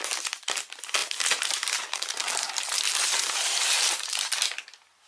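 Clear plastic bag crinkling as it is pulled off a tablet keyboard cover: dense crackling for about five seconds, dying down near the end.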